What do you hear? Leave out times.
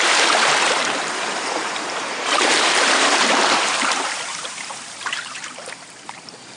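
Small sea waves washing onto the shore.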